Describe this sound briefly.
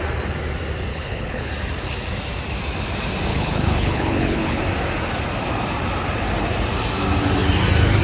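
Road traffic going by.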